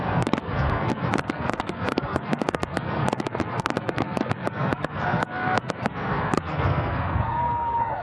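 Fireworks bursting in a rapid run of crackling bangs that thins out about six and a half seconds in. Crowd voices then rise in cheering.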